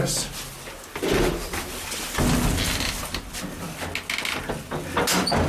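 Old freight elevator's door and gate being worked shut by hand: a heavy thump about a second in and another a second later, then a low rumble and some metallic clicks near the end.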